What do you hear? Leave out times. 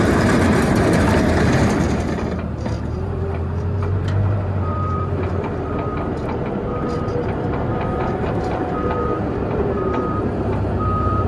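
Tractor's front-mounted snow plow blade scraping along the packed snow and ice of the road over its engine, loud and steady.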